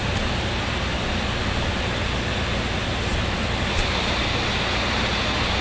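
Steady hiss of the recording's background noise, with a couple of faint short ticks.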